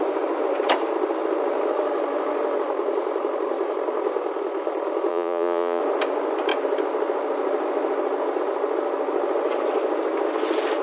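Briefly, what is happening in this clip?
Diesel engine of a JCB backhoe loader running steadily while it digs and swings soil, with a few sharp knocks now and then.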